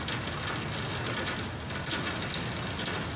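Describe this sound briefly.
Steady light rain, with many small irregular drop ticks and a few sharper single drips.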